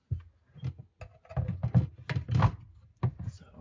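Hard plastic knocking and clattering as a Maytag dishwasher's lower filter housing is set onto the sump and shifted into alignment. A quick run of knocks comes thickest between about one and three seconds in.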